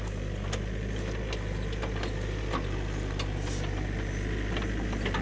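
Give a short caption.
Mini excavator's diesel engine running steadily close by, a constant low drone.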